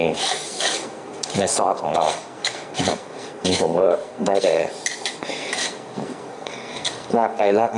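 A metal spoon scraping and pressing sauce through a fine-mesh wire strainer over a saucepan, in repeated irregular rasping strokes: straining a brown gravy to hold back its solids.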